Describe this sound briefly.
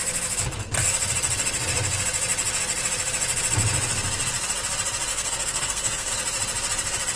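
Small electric motor of a motorised Trent 900 turbofan scale model running, whirring steadily as it spins the model's fan and turbine spools.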